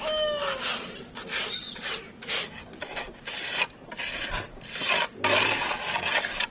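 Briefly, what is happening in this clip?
Steel trowel scraping and spreading wet sand-cement mortar in repeated strokes while plastering a trough mould.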